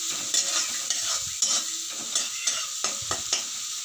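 Crushed garlic and green chilli sizzling steadily in hot oil in a metal kadhai. A metal spatula stirs them, with scattered scrapes and light knocks against the pan.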